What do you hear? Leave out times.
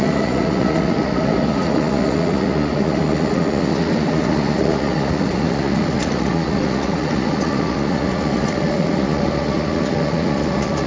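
Airbus A321 jet engines running at low ground power, heard inside the passenger cabin: a steady rumble with several engine whine tones that rise slightly and fall back in pitch.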